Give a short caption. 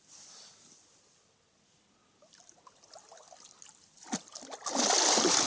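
Hooked alligator gar thrashing at the water's surface beside the boat. A few small splashes.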